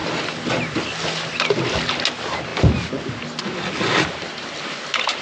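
Scattered light clicks and knocks on an aluminium fishing boat as an angler casts and works a spinning reel, with a low thump about two and a half seconds in.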